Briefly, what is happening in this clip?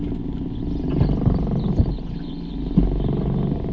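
Small outboard motor idling steadily, with a few short knocks and clicks over it.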